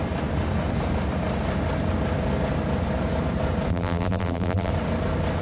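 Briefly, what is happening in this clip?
A heavy engine running steadily at a constant speed, with a steady hum that does not change.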